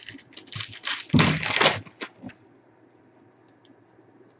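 Foil trading-card pack wrapper crinkling and tearing as it is opened, a run of rustles over the first two seconds or so, loudest about one and a half seconds in.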